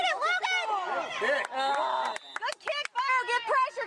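Spectators shouting and yelling, with several voices overlapping, and a few sharp clicks about two and a half seconds in.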